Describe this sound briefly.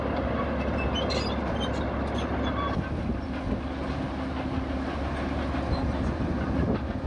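Zoomlion ZD160S-3 crawler bulldozer at work: its diesel engine runs steadily under load while the steel tracks clank and rattle.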